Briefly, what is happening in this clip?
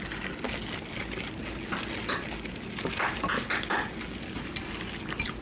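Boiled whole chicken being torn apart by hand in disposable plastic gloves.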